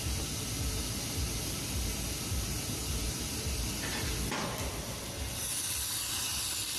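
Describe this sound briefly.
Fiber laser cutting machine (Bystronic Bystar 3015 retrofitted with a 3 kW fiber source) cutting steel sheet: a steady hiss from the cutting head and cut.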